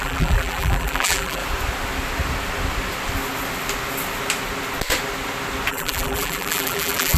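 Rustling and crackling of embroidered, sequined dress fabric as it is lifted and spread by hand, with scattered sharp clicks. One loud thump comes about five seconds in and dies away over about a second.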